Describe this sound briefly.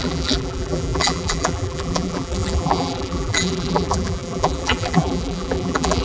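Small metallic clicks and taps, irregularly spaced, from a wrench working the nut on a car battery's negative terminal clamp.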